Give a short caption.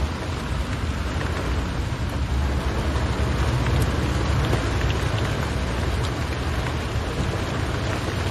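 Rain falling on a car's roof and windscreen, heard from inside the cabin over a steady low rumble of engine and tyres on the wet road. A few faint drop ticks stand out.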